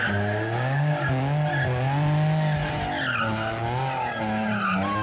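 Infiniti G35 coupe with a swapped-in VQ35HR V6 drifting, its engine revs rising and falling, with the rear tires squealing and skidding as they spin and smoke.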